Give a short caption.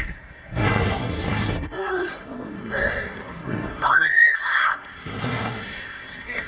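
Two young women screaming, shrieking and laughing on a reverse-bungee Slingshot ride, in a string of high held screams and short yelps. Between the screams, gusts of wind rush over the microphone as the capsule swings.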